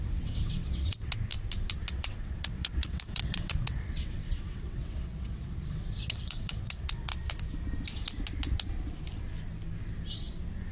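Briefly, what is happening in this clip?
Outdoor bird calls.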